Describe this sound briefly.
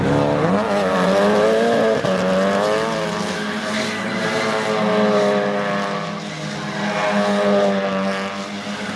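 Mitsubishi Lancer Evolution's turbocharged four-cylinder engine revving up and down again and again while the car drifts, with tyres skidding and squealing.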